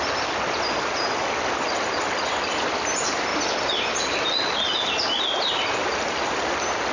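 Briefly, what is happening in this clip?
Steady rushing of a cascading waterfall.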